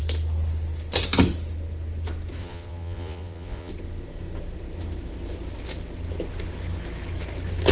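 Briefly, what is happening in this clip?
Irregular knocks and scrapes of a hand tool chipping and prying old foam and debris out of a fiberglass boat hull's floor.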